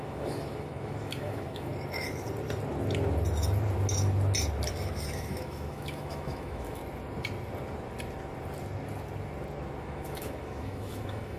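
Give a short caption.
Eating sounds: a metal fork clinking and scraping on glass plates, and chewing.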